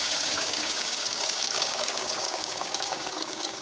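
Hot water and boiled rice being poured from a pot into a perforated steel colander: the cooking water gushes and splashes through the holes. It grows fainter near the end as the pour eases.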